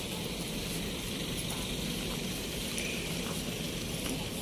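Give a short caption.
Steady outdoor street background noise while walking: a low rumble with a hiss above it and a few faint ticks.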